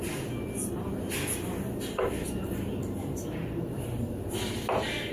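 Two darts hitting a dartboard, each a single short, sharp thud, about two and a half seconds apart, over a steady low background hum.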